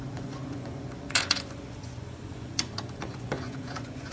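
Small sharp clicks and taps of a 3D-printed belt tensioner and a hex key on an aluminium extrusion's bolt as the tensioner is slid back and the key is set in the bolt: a short cluster about one and a half seconds in, then a few single ticks, over a steady low hum.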